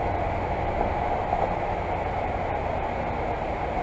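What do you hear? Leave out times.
Interior running noise of a Volvo Super Olympian double-decker bus heard from its upper deck: steady engine and road noise, with tyres on a wet road.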